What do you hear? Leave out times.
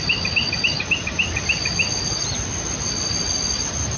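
Insects shrilling steadily at a high pitch.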